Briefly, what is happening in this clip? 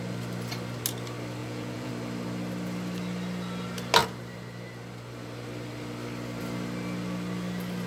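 Industrial sewing machine's motor humming steadily while switched on.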